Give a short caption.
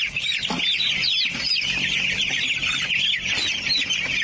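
A flock of 12-day-old broiler chicks peeping, many high chirps overlapping into a dense continuous chatter.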